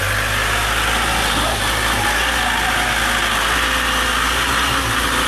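Hoàng Giai wheel loader's diesel engine running steadily at close range, a constant low drone.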